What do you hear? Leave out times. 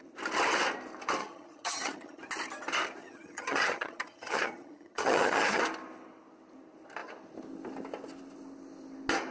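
Scrap metal being unloaded by hand from a trailer: repeated clanks, bangs and scraping as metal chairs, grills and other junk are dragged off the trailer bed and dropped onto the pile, in irregular bursts.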